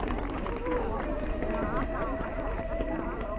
Katharinenstraße, Dortmund, Germany - onebillionrising, joining the dance...
...joining the dance… mics in my ears… good to see that quite a few men are joining the dance...
global awareness of violence against women